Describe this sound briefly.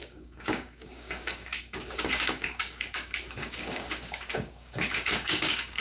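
Dog eating kibble from a plastic slow-feeder bowl: an irregular run of clicks and clatters as the food rattles in the bowl.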